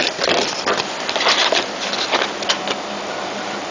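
Clear plastic tube packaging handled and lifted off a toy: a quick run of sharp clicks, taps and rustles, loudest in the first second or so, then a few fainter ticks and scrapes.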